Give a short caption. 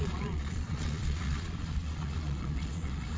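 A steady low rumble throughout, with a faint, soft voice murmuring now and then.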